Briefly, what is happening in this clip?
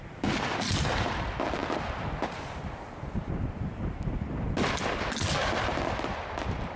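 Aerial fireworks going off in a continuous barrage of bangs and crackling.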